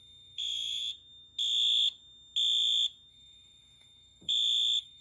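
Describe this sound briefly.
Wheelock AS-2475 fire alarm horn sounding in the temporal-3 evacuation pattern.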